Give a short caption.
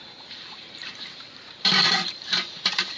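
Wet splashes and patter as small fish are handled in a wet mesh net and dropped into a metal pot.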